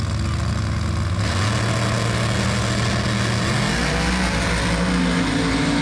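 Drag race car engines running loud and revving, their pitch climbing and shifting from about halfway through.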